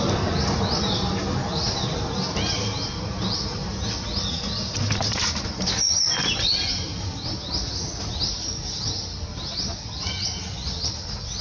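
A bird chirping over and over, about three short high chirps a second, with a brief louder squeak and scuffle about five and a half seconds in.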